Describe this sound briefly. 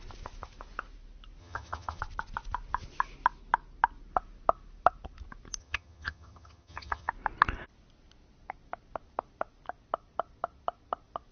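Tongue clicking close to the microphone: quick runs of sharp clicks, with wet mouth sounds between them.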